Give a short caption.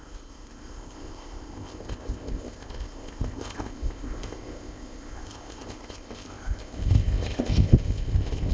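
Mountain bike rolling fast down a loose dirt trail: tyres crunching over dirt and small stones, with clicks and rattles from the bike, and wind buffeting the microphone.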